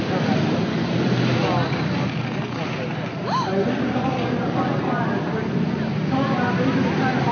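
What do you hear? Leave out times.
Several four-stroke dirt bike engines running and revving in a race, mixed with crowd voices throughout.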